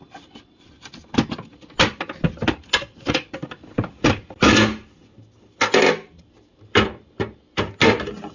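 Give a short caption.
Plastic clacks, knocks and scrapes of a dehumidifier's water tank being slid out and handled, its carrying handle flipped up; a run of sharp clicks early on.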